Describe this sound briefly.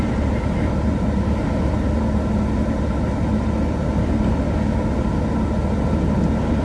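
Strong wind blowing across the microphone in a steady low rumble, with highway traffic passing close by. The sound swells several times as vehicles go past.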